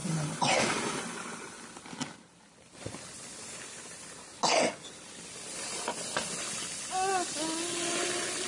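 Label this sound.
pouring grain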